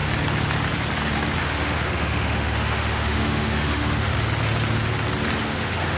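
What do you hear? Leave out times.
Steady rain, an even hiss, with a low steady hum underneath.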